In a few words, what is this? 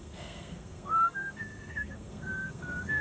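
whistling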